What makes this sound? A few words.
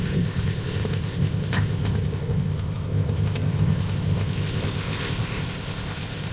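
frying food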